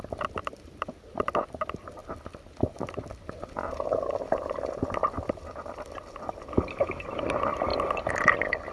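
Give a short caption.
Underwater sound heard through a diver's camera housing.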